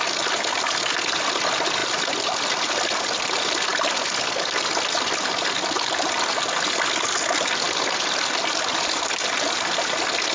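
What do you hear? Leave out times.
Water falling and splashing steadily into a rocky pool: a small cascade down a rock wall, with a continuous even rush and trickle.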